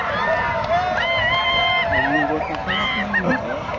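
Several people's voices calling out and chattering at once, with one long high-pitched call in the middle.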